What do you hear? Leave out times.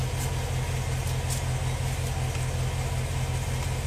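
A steady low rumble, like a vehicle engine idling.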